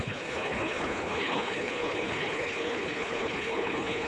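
Mumbai suburban local train running, a steady rush of wheel and air noise heard from inside the carriage by the open door. A faint steady whine joins in and grows stronger toward the end.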